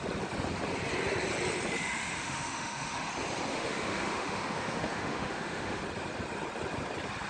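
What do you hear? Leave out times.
Steady engine and wind noise of a two-wheeler cruising along an open road.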